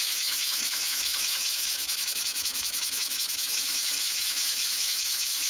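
Hand sanding with 240-grit sandpaper over a small wooden moulding strip: a steady scratchy hiss of quick, short rubbing strokes, back and forth and in small circles.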